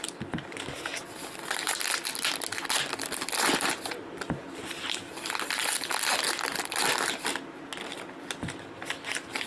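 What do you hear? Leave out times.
Trading-card pack wrappers crinkling and tearing as packs are ripped open by hand, in repeated irregular bursts.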